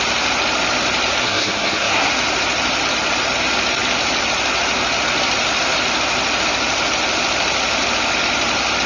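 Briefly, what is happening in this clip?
Sand-unloading pump engine running steadily, with the rush of a high-pressure water jet from a hose pouring onto wet sand in the barge's hold.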